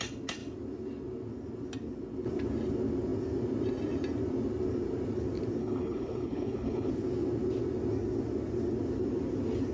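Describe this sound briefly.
Hammer striking hot leaf-spring steel on an anvil.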